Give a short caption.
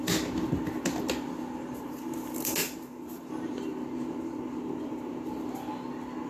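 Steady low room hum with a few sharp plastic clicks.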